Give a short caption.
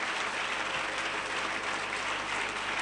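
Large audience applauding, a steady dense clapping.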